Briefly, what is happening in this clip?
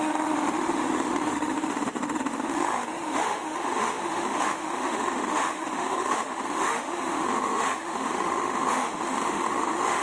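Conley quarter-scale 50cc four-stroke V8 model engine, glow-plug fired on nitromethane fuel, running loud and fast. It is revved up and down several times.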